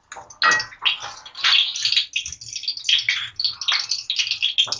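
Ghee melting in a hot stainless steel kadhai, sizzling faintly with quick, irregular crackles and pops.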